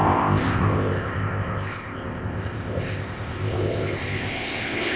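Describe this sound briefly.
Steady low engine drone from construction machinery at a concrete pour, with passing vehicles swelling up and fading away several times.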